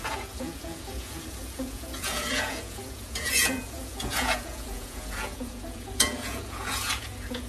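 Slotted metal turner stirring and scraping ground beef and black beans around a cast-iron skillet, in a series of short scraping strokes over a low sizzle from the pan.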